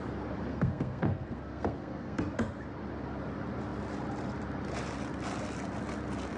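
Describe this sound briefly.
Wooden folding chess and backgammon board handled.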